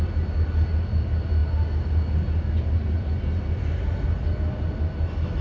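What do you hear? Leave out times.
Diesel locomotive approaching from a distance: a steady low rumble of its engine.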